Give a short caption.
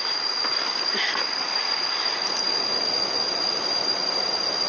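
Insects shrilling in two steady high-pitched tones.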